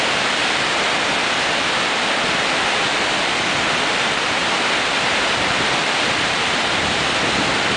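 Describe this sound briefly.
Steady rush of the Soča river in record flood, a wide torrent of churning whitewater.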